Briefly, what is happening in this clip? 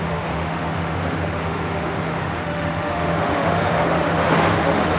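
Diesel engine and hydraulics of a long-reach excavator working in a slurry trench.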